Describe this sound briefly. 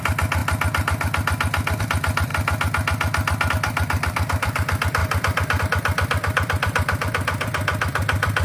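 Kubota single-cylinder diesel engine on a walking tractor running with a steady, even chug while the tractor is driven along in first gear.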